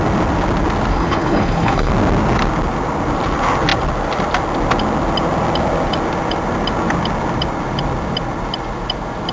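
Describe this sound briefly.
Car cabin driving noise: engine and tyre rumble on a country road.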